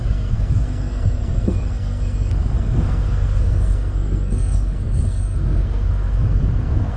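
Vehicle moving slowly along a paved road: a steady low rumble of engine and tyre noise.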